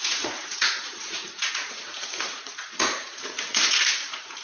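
Clear plastic wrapping crinkling and tearing in irregular crackles as it is pulled off a box, with the sharpest crackle about three seconds in.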